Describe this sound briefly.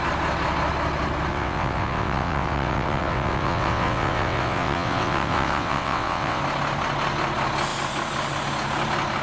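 Diesel engine of a 2006 International hauler truck running steadily.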